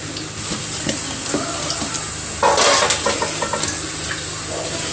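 Cotton cloth rustling as it is bunched around roasted litti balls to rub them clean, with a louder rustle about two and a half seconds in and a few light taps after it.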